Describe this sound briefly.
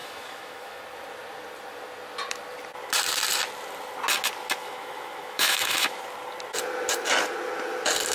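Stick (arc) welder tacking a steel wire grill grate.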